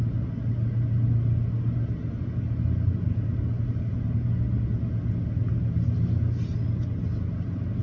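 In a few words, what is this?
engine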